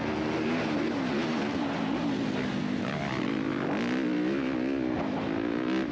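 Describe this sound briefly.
Dirt bike engine heard on board while riding a motocross track: the pitch climbs and drops again and again as the rider opens and closes the throttle and shifts through the gears.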